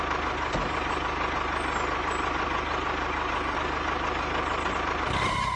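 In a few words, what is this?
tractor engine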